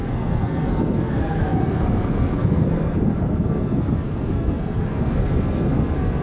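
Steady wind buffeting the microphone on the deck of a car ferry under way, a low rumble with the ship's running noise beneath it.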